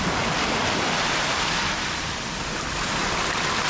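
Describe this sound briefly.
Ocean surf washing onto the beach, swelling and ebbing.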